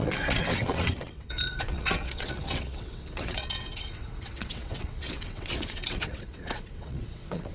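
Ceiling fan parts clinking and knocking as they are shoved and slid into a pickup truck's bed: a run of short clinks and clatters.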